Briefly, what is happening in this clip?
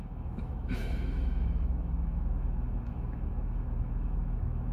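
A steady low hum.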